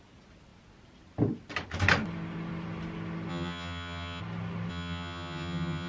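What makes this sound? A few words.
plastic bag, microwave oven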